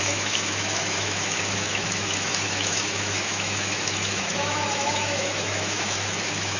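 Marinated chicken tikka pieces frying in shallow oil in a pan over a medium gas flame: a steady sizzling hiss with light crackles.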